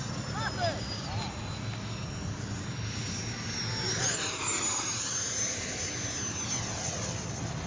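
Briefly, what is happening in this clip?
Radio-controlled scale model F-16 jet flying overhead, its engine a steady high-pitched whine.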